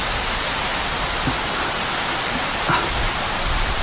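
Crickets trilling steadily in a rapid high pulse over faint outdoor background noise, with a couple of faint soft knocks; a low rumble comes up near the end.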